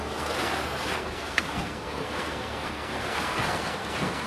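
Wind buffeting the microphone over the steady rush and splash of water along the hull of a Flying Dutchman dinghy sailing fast under spinnaker.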